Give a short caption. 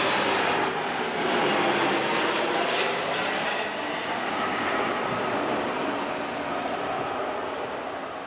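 Airbus CC-150 Polaris (A310) jet airliner on low final approach.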